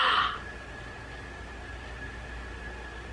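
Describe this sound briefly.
A woman's breathy, excited gasps.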